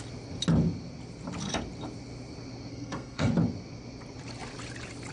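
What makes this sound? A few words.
hose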